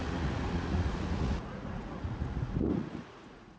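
Outdoor ambience dominated by wind buffeting the microphone: a steady rushing noise mostly in the low end, with a brief louder sound about three seconds in. It fades away near the end.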